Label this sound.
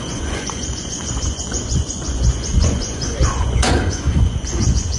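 insect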